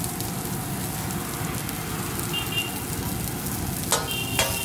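Shredded cabbage and green capsicum sizzling on a hot flat griddle. About four seconds in, a steel spatula starts clanking and scraping on the griddle as the vegetables are stirred.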